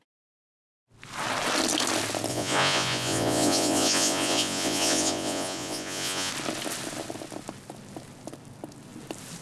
mop squeeze water drops into plastic bucket
recorded with Sony PCM-D50, Tascam DAP1 DAT with AT835 stereo mic, or Zoom H2
drops, into, bucket, mop, water, squeeze, plastic